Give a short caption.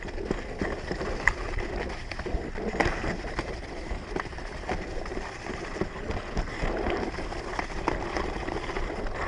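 Alpine slide sled running down its concrete trough: a steady rumble and scrape of the sled on the track, with frequent sharp knocks and rattles as it bumps along.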